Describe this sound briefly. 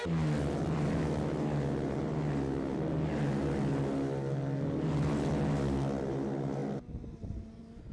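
Superbike engine revving hard on a race track.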